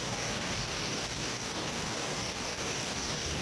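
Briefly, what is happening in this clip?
Steady rain falling, with scattered faint ticks of single drops.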